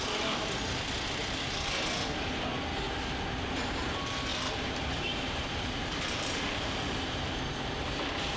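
Car assembly-line factory floor din: a steady low machinery rumble and hum, with short hissing bursts every second or two.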